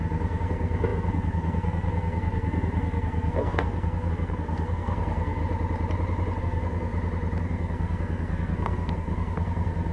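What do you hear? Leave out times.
2016 Honda Africa Twin DCT's parallel-twin engine idling steadily, with a few faint clicks over the top.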